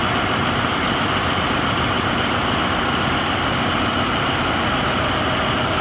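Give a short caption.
Loud, steady din of the diesel machinery running in a tugboat's engine room, an even drone with a steady whine on top that does not change.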